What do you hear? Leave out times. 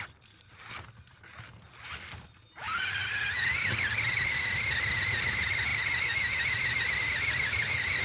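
Electric motor and gear drivetrain of a radio-controlled rock crawler whining under throttle. The whine rises in pitch as it spins up.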